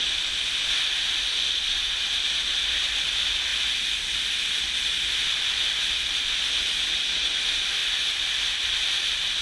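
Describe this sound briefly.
Wind rushing over an action camera during a fast ski descent, with heavy buffeting rumble and a steady high whistle.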